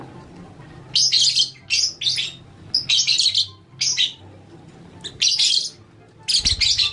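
Lovebirds chirping: clusters of short, high-pitched chirps separated by brief pauses.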